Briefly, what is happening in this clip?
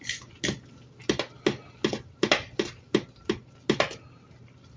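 Metal spoon clicking and knocking against the side of a stainless steel pot while stirring thick chicken and dumplings.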